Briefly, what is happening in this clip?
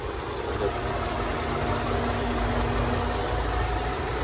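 Peugeot engine idling steadily.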